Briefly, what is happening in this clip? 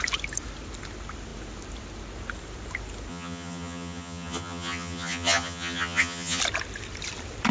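Hands and feet sloshing and splashing in shallow muddy water while groping for fish, in irregular short splashes.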